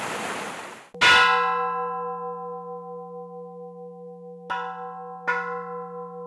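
Mountain stream rushing over rocks, cut off about a second in. Then a Buddhist temple bell is struck four times, each strike ringing on in long, steady, overlapping tones, the first and last strikes loudest: the bell opening the evening service.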